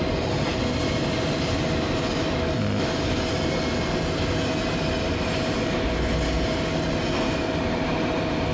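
Steady whir and electrical hum of a hybrid solar inverter's cooling fans running under a load of about 4.4 kW drawn from the battery alone, with a constant mid-pitched tone. There is one brief low bump about two and a half seconds in.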